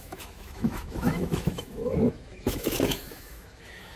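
Cardboard box and foam packaging being handled and shifted on the floor: irregular rustling and scraping, then a few sharp knocks about three seconds in.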